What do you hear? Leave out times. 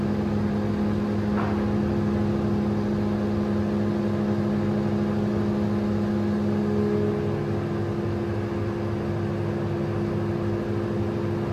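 Spindle moulder with a power feeder running steadily while moulding a long board into tongue-and-groove or shiplap.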